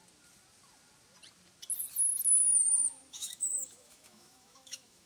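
Baby long-tailed macaque crying in distress at being refused the breast: thin, very high squealing calls that waver and fall in pitch, loudest for over a second about two seconds in, then one shorter squeal.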